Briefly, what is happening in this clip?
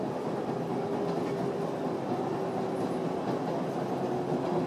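Yoro Railway electric train running along the line, heard from inside its rear cab: a steady rumble of wheels on rail with light clicks over the rail joints.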